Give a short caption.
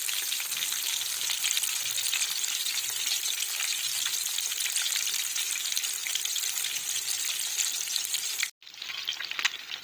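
Fish pieces sizzling steadily as they shallow-fry in hot oil in a pan, with a few light knocks of a wooden spatula turning them.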